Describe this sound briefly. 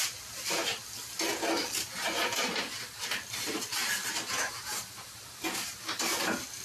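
Irregular knocks, clunks and scrapes of tools being picked up and set down on a plywood cabinet counter.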